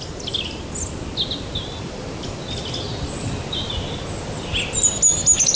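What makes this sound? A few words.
bird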